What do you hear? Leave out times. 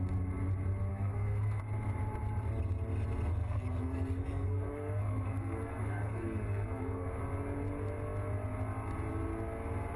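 Porsche 911 GT3 RS flat-six engine running hard at track speed, heard from inside the cabin, its pitch climbing and dropping as the car accelerates and changes gear.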